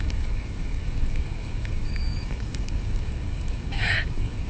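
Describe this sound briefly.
Underwater sound of a freedive descent: a low, steady rush of water over the gun-mounted camera.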